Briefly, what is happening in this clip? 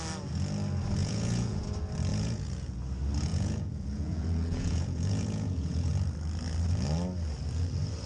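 Compact demolition derby car's engine revving up and down hard over and over, heard from inside its stripped cabin, with sharp metal crashes and clatter from hits at intervals.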